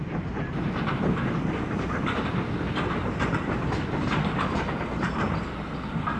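Steam-hauled train of milk tank wagons rolling past, its wheels clicking over the rail joints above a low rumble. Near the end a loud whistle sounds, a short blast running into a second.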